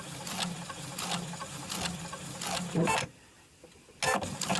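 Electric sewing machine running steadily while stitching a quarter-inch seam, a low hum with faint needle clicks. About three seconds in there is a brief louder sound, then the sound drops to near silence for about a second before a sharp click and the running resumes.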